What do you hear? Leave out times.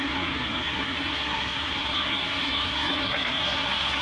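Excavator's diesel engine running steadily as it works dirt back into a hole.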